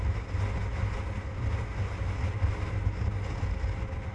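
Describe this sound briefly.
Motorcycle engine running steadily at cruising speed with wind rushing over the on-bike camera, a constant low rumble throughout.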